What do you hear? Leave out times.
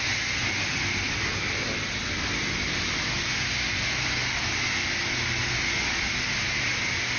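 High-pressure car-wash spray hitting a car, a steady hiss with a steady low hum underneath.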